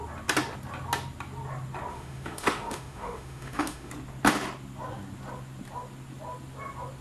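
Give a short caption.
Irregular plastic clicks and knocks from handling an Epson L360 printer's scanner unit and casing during reassembly.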